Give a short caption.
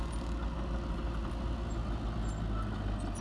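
Small crawler bulldozer's diesel engine running steadily under load while it pushes soil.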